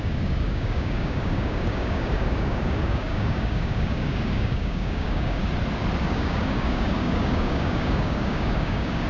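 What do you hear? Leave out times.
Surf washing onto a sandy beach, mixed with wind buffeting the microphone: a steady rushing noise, heaviest in the low end.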